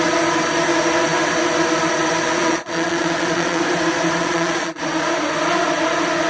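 Swarm of nano quadrotors flying in formation: a steady, dense buzz of many small rotors, cutting out briefly twice, about two and a half and four and a half seconds in.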